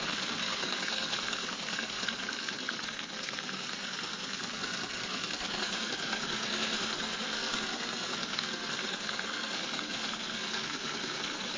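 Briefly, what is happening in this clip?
Teletype ASR 33 printing a received message and punching it onto paper tape at the same time.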